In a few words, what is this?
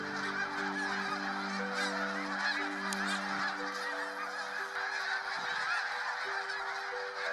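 snow goose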